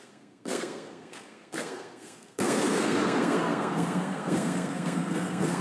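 Rifle drill team firing blanks in a large hall: two sharp knocks about a second apart, then a sudden loud volley about two seconds in, followed by a sustained rush of noise that echoes round the hall and cuts off abruptly at the end.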